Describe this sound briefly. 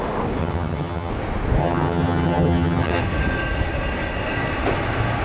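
EMD SW8 switcher locomotive and its train passing close, the diesel engine running and the cars rolling over the bridge.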